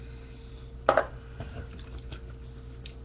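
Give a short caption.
A few sharp knocks and clicks of things being handled.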